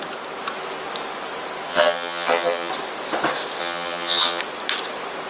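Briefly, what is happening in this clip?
A thin, crisp black bean chip snapped in half by hand.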